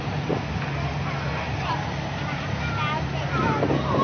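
Cars idling at a drag strip start line, a steady low engine drone, with faint voices over it.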